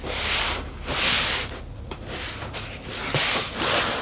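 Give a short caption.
A cardboard box being handled: cardboard scraping and rustling in several bursts, with a few sharp knocks.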